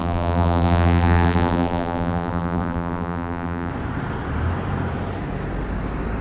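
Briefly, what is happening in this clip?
Road traffic on a country lane.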